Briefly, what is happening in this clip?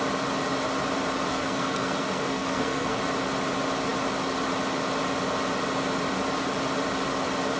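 Steady machine hum, like a fan running, with a constant low tone and a fainter higher tone over an even hiss.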